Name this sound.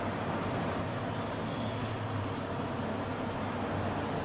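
fire truck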